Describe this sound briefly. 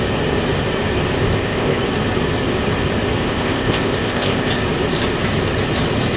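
Steady low rumble of kitchen background noise.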